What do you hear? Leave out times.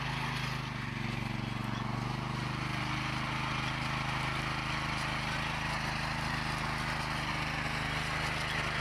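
Datsu motor hoe (walk-behind rotary tiller) engine running steadily under load while its tines churn through soil.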